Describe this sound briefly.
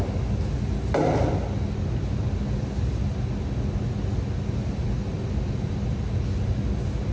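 A steady low background rumble.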